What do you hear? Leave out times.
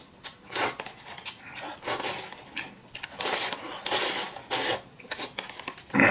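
A man slurping and chewing noodles, wet noisy slurps coming again and again with short pauses between them.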